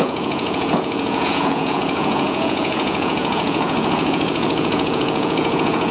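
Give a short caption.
A loud machine on a construction site running steadily without a break, with a fast, even chattering pulse.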